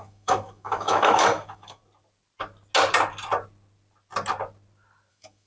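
Handling noise from work on the bench: about six short, irregular bursts of clattering and knocking, the busiest in the first half.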